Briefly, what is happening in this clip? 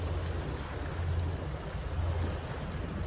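Small sea waves washing steadily against a rocky shore.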